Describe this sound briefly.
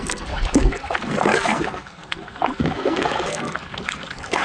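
Double-bladed kayak paddle strokes in calm canal water.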